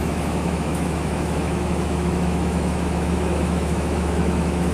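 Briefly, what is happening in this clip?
Steady low diesel hum of a passenger train standing at the platform, its engines idling while it waits to depart.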